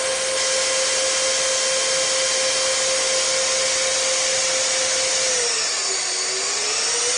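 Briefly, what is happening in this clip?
Parkside portable bandsaw spinning up and running steadily with a high motor whine as its blade cuts through a brass threaded tube.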